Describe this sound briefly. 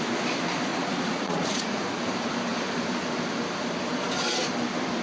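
Steady mechanical hum, such as a fan or appliance.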